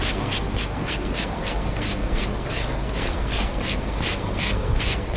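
Trigger spray bottle squirting water in quick repeated pumps, about three short hissing sprays a second. The water mists a thin cedar board damp so the Gorilla Glue will activate.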